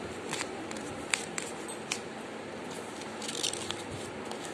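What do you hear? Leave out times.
Paper being handled and creased by hand while folding origami: scattered soft crackles and taps over a steady background hiss.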